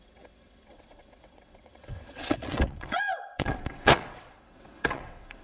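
Lid of a plastic wheeled recycling bin thrown open and banging, a run of loud thumps and knocks starting about one and a half seconds in, with a short shout that rises and falls in pitch in the middle of them.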